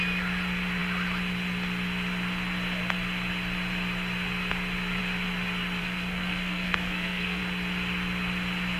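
Open air-to-ground radio channel with no one talking: steady hiss and hum, a few faint clicks, and a short beep at the very start, the Quindar tone that keys Mission Control's transmitter.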